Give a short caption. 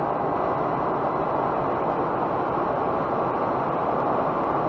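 Inside the cabin of a Vauxhall VXR8 V8 rolling down a runway: steady wind and tyre roar that slowly fades as the car slows.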